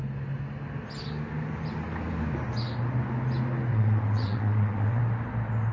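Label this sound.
bird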